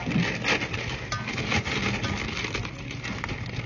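Sour Patch Kids gummy candies shaken out of a crinkling plastic bag, pattering into a stainless steel bowl in a run of small, irregular clicks.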